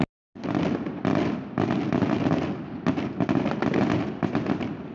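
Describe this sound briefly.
Fireworks display: aerial shells bursting in a rapid, continuous string of bangs and crackles.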